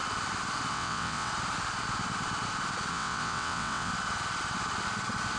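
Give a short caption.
Steady hiss and hum of a CNC-mounted diode laser rig running an engraving job, with air blowing through the laser head's air-assist nozzle and faint whines from the gantry's motors that drop out and return.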